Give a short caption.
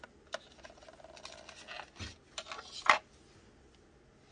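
Small cosmetic cases handled by hand: a gold metal lipstick case and a plastic lip-gloss tube clicking and tapping against each other, the table and a plastic tray, with a soft rustle in between.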